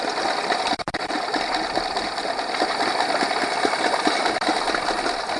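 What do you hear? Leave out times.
Honda 8 hp four-stroke outboard, cowling off, idling steadily without choke: it now holds a smooth idle after its carburettor's clogged idle (pilot) jet was cleaned out.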